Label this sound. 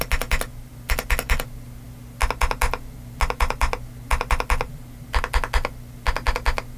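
mechanical keyboard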